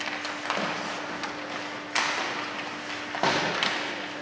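Ice hockey game play: about four sharp knocks and bangs of sticks, puck and boards, the loudest about three and a half seconds in, over a steady hum.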